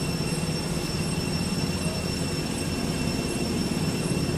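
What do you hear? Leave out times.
Steady background ambience.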